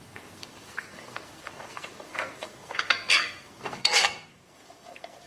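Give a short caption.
Socket ratchet clicking in quick runs as bolts are undone on a Harley Sportster, with metal tools and parts clinking between turns.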